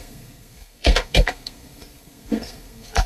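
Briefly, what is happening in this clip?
Keystrokes on a computer keyboard: about eight separate sharp clicks at irregular intervals, some in quick pairs, with short pauses between them.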